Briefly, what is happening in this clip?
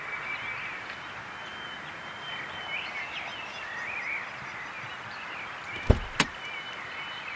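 Car doors being opened and shut against faint birdsong.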